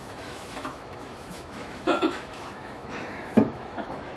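Low room noise with a brief clatter about two seconds in and a single sharp knock about three and a half seconds in, as of objects being handled and set down.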